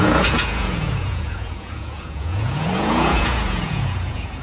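2012 Jeep Grand Cherokee SRT8's 6.4-litre Hemi V8 revved twice through its stock exhaust, suitcase mid-muffler still fitted. The first rev comes at the start and the second about three seconds in, each rising and then falling back toward idle.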